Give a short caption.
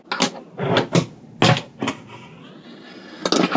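Fingerboard being ridden over a wooden pyramid ramp and a cast ledge: the board's small wheels rolling in short stretches, broken again and again by sharp clacks as the deck pops, grinds and lands.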